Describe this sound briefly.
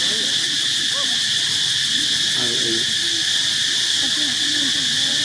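A steady, high-pitched chorus of insects droning without a break.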